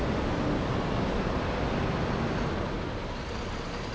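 Coach bus pulling away past the microphone, its engine running with a loud, steady noise.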